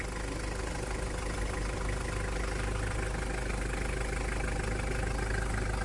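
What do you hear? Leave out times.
Car engine idling steadily.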